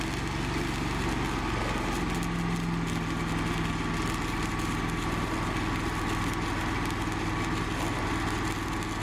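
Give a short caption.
Engine running steadily under the crackle and hiss of arc welding on a steel gate frame.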